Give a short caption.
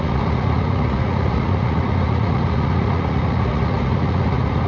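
Caterpillar 955 track loader's diesel engine idling steadily at an even pitch.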